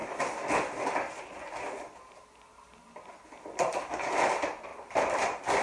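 McDonald's paper takeaway bags rustling and crinkling as they are handled and opened, in two busy stretches with a quieter lull about one and a half seconds in.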